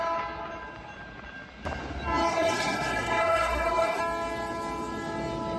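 Train horns sounding long held chords: one horn, then a splice about two seconds in to a louder horn chord, which cuts off abruptly near the end.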